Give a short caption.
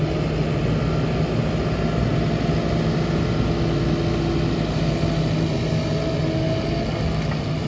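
Tata Hitachi Shinrai backhoe loader's diesel engine running.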